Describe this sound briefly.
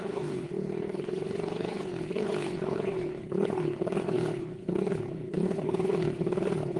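Yamaha Jupiter Z single-cylinder four-stroke motorcycle running with the silencer insert removed from its exhaust, giving a raspy "engker-engker" note.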